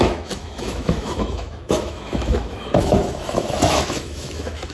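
A DVD box set and its cases being handled on a table: a few knocks and rustling, the strongest knocks near the start and about three seconds in.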